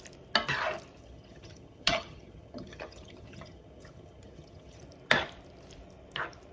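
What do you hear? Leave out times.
Metal spoon stirring and tossing vegetables in a large frying pan, making irregular brief scrapes and clinks against the pan, about a dozen of them.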